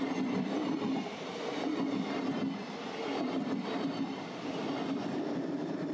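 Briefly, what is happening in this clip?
A train passing on the railway.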